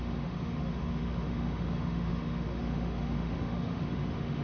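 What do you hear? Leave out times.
Metro-North commuter train on the rails.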